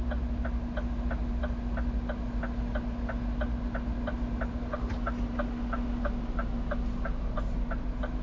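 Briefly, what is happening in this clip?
Scania P410 truck's diesel engine running steadily, heard from inside the cab.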